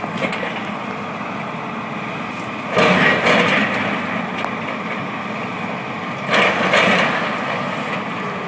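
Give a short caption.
Building demolition by a hydraulic excavator.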